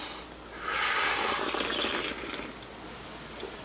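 Tea being slurped from a small cup: a soft sip at the start, then a louder, airy slurp lasting about a second.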